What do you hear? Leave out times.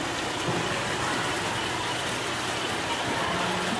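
Steady rush of water from a small waterfall falling into a pond, an even noise that does not change.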